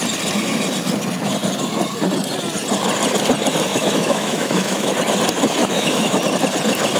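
Two radio-controlled monster trucks racing side by side on loose dirt: a steady, dense mechanical noise of their motors, gears and tyres scrabbling over the dirt.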